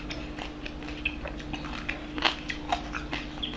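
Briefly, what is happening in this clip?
Close-miked eating sounds: crackling bites into the coated shell of sprinkle-covered ice cream bars, with chewing and wet mouth clicks, over a steady low hum.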